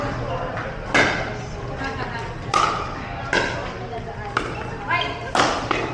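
A pickleball rally: about six sharp pocks of solid paddles striking the plastic ball, spaced roughly a second to a second and a half apart.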